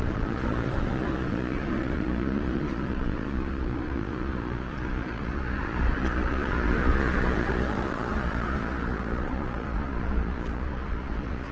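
Road traffic running along a city street, with one vehicle passing and growing louder about five and a half to eight and a half seconds in.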